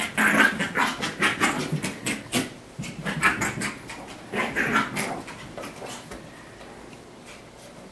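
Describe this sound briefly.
Maltese puppy making short, breathy vocal sounds in repeated bursts while playing with a ball, with small clicks among them.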